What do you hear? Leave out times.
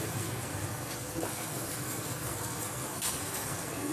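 Kitchen knife cutting into a whole gourami on a wooden cutting board, with a few short sharp taps of the blade.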